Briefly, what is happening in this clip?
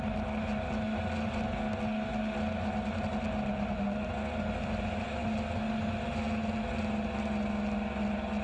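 Martian 210 FPV racing quadcopter's brushless motors and propellers whining steadily in flight, heard loud from the onboard camera.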